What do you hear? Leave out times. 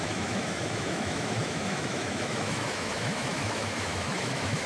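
Fast-flowing stream rushing over rocks: a steady wash of moving water.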